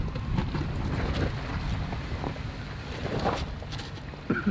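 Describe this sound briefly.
Off-road 4x4 engine running at low revs as it crawls a rocky trail, with scattered knocks and crunches of tyres and underside on rock.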